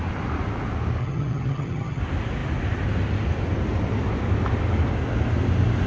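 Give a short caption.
Road traffic on a city avenue.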